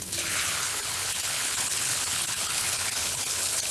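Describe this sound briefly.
Egg omelette frying in oil on a flat tawa.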